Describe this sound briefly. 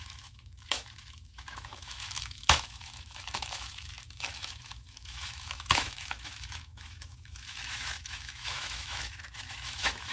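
Plastic bubble wrap crinkling and crackling as it is pulled open and unwrapped from a small box, with a few louder sharp cracks.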